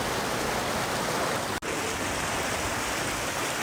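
Loud, steady rush of river water, like rapids or a small waterfall, with a split-second break a little before halfway.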